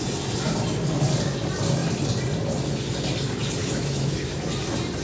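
Kitchen tap running into a stainless steel sink, water splashing as something is rinsed under it. The flow starts suddenly and then stays steady.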